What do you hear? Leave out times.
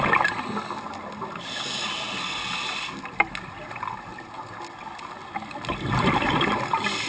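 Scuba diver breathing through a regulator underwater.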